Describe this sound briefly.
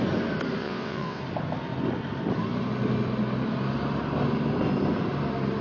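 Diesel engine of a large Hyster container-handling forklift running steadily as the machine drives and turns on a test run after repair.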